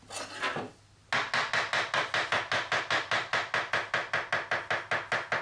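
Kitchen knife chopping carrots on a cutting board: fast, even strokes at about seven a second, starting about a second in.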